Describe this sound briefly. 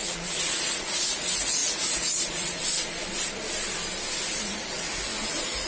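Chalkboard being wiped clean with a hand-held duster.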